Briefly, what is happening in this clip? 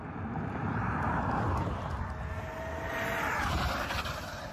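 A Tesla car with an electric dirt bike close behind it passing close by at speed.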